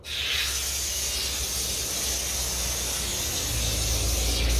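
Water from a garden hose spraying onto a small dog and the wet concrete under it: a steady hiss that starts just after the beginning, with a low rumble rising near the end.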